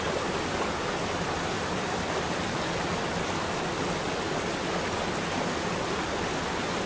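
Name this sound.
running water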